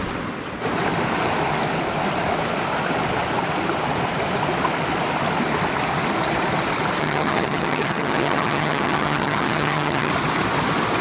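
Small mountain creek rushing over rocks and little cascades, a steady water noise that steps up slightly in level about half a second in.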